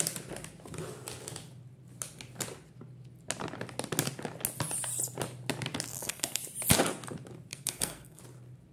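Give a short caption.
Plastic pouch of almonds crinkling and rustling in the hands as it is worked open, full of irregular sharp crackles.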